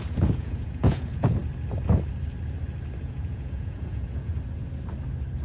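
Storm-drain filter sack on its stainless steel frame knocked against gravel ground to shake out trapped sediment, about five sharp thuds in the first two seconds. After that only a steady low hum remains.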